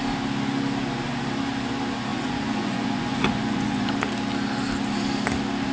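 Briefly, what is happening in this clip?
Steady low machine hum.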